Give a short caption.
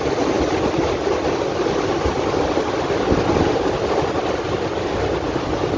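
Sea surf breaking and washing over a rocky shore: a steady rushing of waves.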